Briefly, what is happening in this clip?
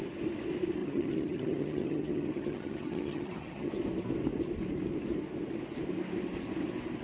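Outrigger fishing boat's engine running steadily, with wind and sea noise.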